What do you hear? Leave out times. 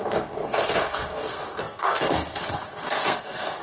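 Glued cardboard flaps of a large flat-pack box being pulled open, the glue seams giving way and the cardboard scraping and rustling in a run of irregular rasps.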